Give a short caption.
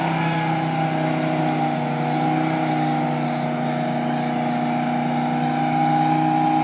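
The Unimog's V8 engine running under load as the truck drags a brush pile on a rope, a steady engine note that wavers slightly in pitch.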